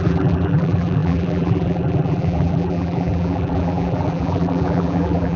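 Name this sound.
vehicle engine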